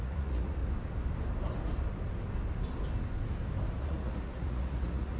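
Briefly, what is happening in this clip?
Steady low rumble and hum of a Keisei Skyliner train standing at a station platform, with a few faint clicks.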